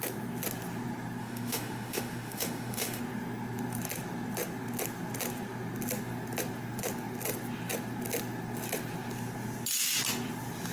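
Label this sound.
tweezers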